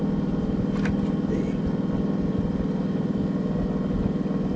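Small boat's engine idling steadily with an even drone, and a single sharp click about a second in.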